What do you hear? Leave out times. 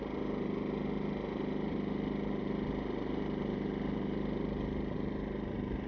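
An engine running steadily at an even pitch, with a low hum.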